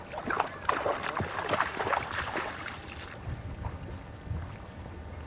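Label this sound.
water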